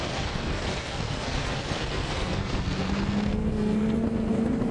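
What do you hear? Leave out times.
Wind rushing over the microphone at speed on a downhill run, with a low droning hum under it that comes and goes.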